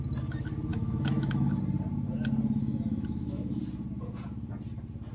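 A small engine running nearby with a pulsing low hum that grows louder and then fades away. A few light clicks and taps come from the scooter's rear wheel as it is turned by hand.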